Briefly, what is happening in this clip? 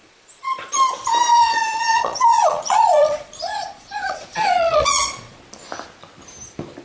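Eight-week-old German shepherd puppy whining and yelping in short, repeated calls that slide up and down in pitch while it wrestles and chews a toy.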